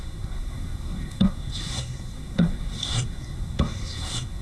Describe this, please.
Sound effects > Objects / House appliances
Scraping on the inside of a jar